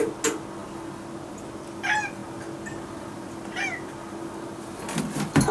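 Two short meows from an orange-and-white cat, about two seconds apart, over a steady low hum. Two sharp clicks come just before, and a few heavy thuds near the end as the cat jumps down onto the tatami floor.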